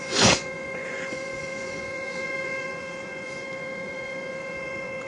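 Eico Model 377 tube audio generator's output playing through a speaker as one steady mid-pitched tone with faint overtones. A single knock about half a second in.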